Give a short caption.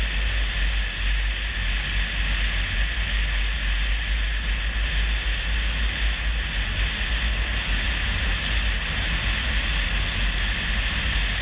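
Steady road noise of a moving car: a constant deep rumble with an even hiss over it, unchanging throughout.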